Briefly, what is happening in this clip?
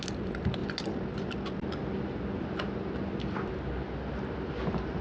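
Scattered small clicks and crackles of a glued-in smartphone battery being pried and peeled out of its plastic frame, over a steady low hum.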